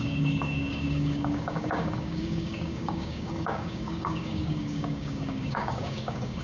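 Metal spoon stirring water in a cut-glass bowl to dissolve a stock cube, with a few sharp clinks of the spoon against the glass.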